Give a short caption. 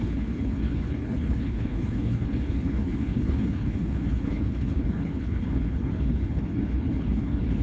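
Steady cabin noise of a Boeing 737-900ER descending on approach to land: the CFM56-7B engines and the rush of air past the fuselage, heard from a window seat over the wing, heavy in the low end with faint steady hums above it.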